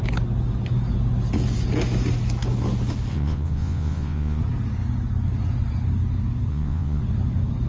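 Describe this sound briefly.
Steady low background hum.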